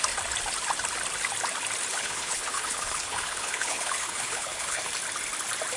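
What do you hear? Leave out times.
Steady outdoor background hiss, strongest in the high range.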